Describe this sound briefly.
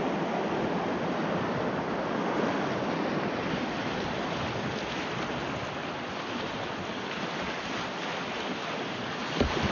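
Rushing whitewater of a river rapid churning around a kayak.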